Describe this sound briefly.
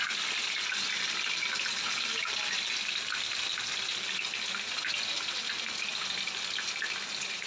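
Battered chicken pakodas deep-frying in hot oil in an iron kadai: a steady sizzle with dense, fine crackling pops.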